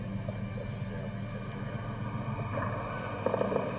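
Low steady rumble of a vehicle engine idling. Near the end comes a rapid string of sharp, faint pops: distant gunfire.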